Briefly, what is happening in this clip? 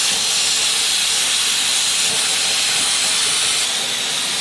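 Plasma cutter hissing steadily as it cuts through a steel frame cross member.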